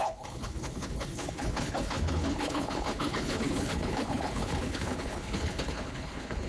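A small narrow-gauge steam locomotive and its carriages passing close by, the wheels clicking in a quick regular rhythm over the rails. A brief high note sounds just after the start.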